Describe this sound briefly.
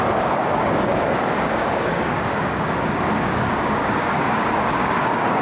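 Street traffic noise.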